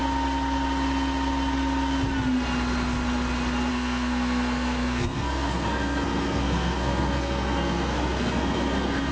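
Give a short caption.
1996 Volvo WX64 garbage truck's diesel engine running loud and steady at raised revs, its pitch shifting slightly up and down several times.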